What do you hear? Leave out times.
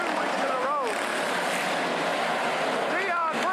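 A pack of IMCA Hobby Stock race cars running on a dirt oval, their engines revving up and down, with pitch sweeps rising and falling as the cars pass.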